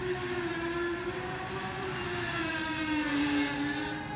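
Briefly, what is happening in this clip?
Loaded ballast hopper cars of a slowing freight train squealing at the wheels and brakes.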